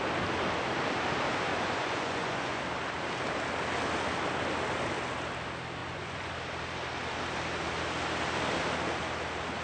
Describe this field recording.
Plage de lEspiguette, minidisc recording from 1999.